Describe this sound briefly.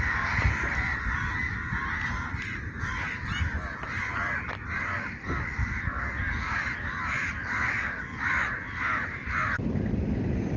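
A flock of crows cawing, many calls overlapping in a continuous chorus.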